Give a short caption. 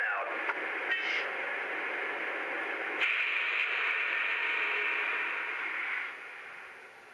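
Sound system of a Lionel O-gauge GE hybrid diesel locomotive model playing radio-style voice chatter over a steady static hiss through its small speaker.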